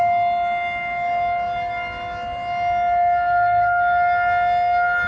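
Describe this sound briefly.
Federal Signal 2001-130 rotating siren sounding a steady, single-pitch alert tone during its monthly test. The tone swells and fades in loudness as the horn turns toward and away.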